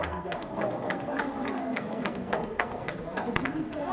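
Boys' voices shouting across a football pitch over quick, even taps about three or four a second, with one sharp crack near the end.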